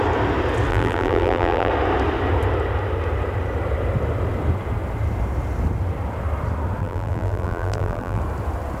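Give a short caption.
Embraer ERJ-135's twin Rolls-Royce AE 3007 turbofan engines spooling up to takeoff power.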